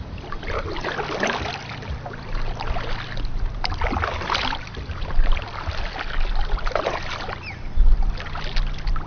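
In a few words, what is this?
kayak paddle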